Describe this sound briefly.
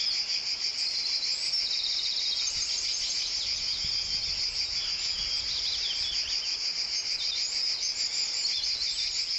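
A dense, steady chorus of insects shrilling in rapid pulses, with a few bird chirps over it; it starts abruptly.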